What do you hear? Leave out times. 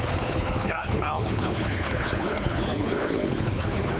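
Fourth-generation Chevrolet Camaro's engine revving hard through a burnout, its pitch rising and falling repeatedly.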